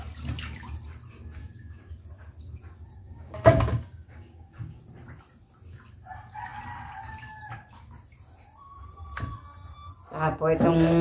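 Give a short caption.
Raw pork being washed by hand in a stainless steel basin of water.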